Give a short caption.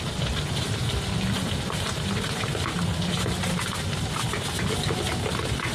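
A utensil stirring in a pan of simmering sweet-and-sour sauce with vegetables, with frequent light clinks and scrapes against the pan over a steady sizzle.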